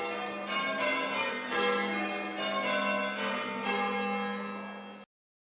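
Change ringing on a ring of eight church bells, tenor about 10 cwt in G: bells striking one after another in quick succession, their tones overlapping and ringing on. The sound cuts off suddenly about five seconds in.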